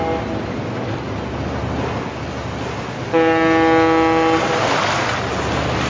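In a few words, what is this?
ship horn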